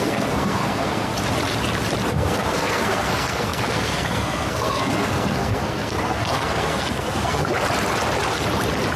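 Open-sea ambience around a boat: a steady wash of water and wind noise, with a few faint brief splashes.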